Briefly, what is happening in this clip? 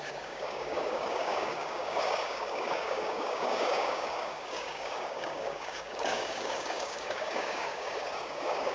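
Mud and water sloshing and splashing as elephants wallow in a shallow waterhole, a continuous uneven wash of sound.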